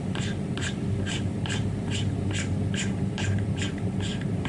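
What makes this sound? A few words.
airsoft shell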